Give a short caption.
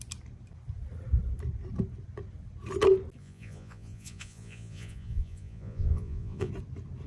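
Metal tongs knocking and scraping in a pot of broth while soaked dried red chiles are lifted out into a plastic blender cup. Scattered light clicks and knocks.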